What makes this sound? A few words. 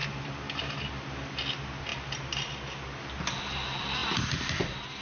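impact wrench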